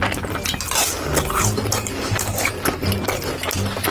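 Close-miked wet chewing of a mouthful of creamy rose tteokbokki, with irregular soft smacks and clicks of the mouth and sauce.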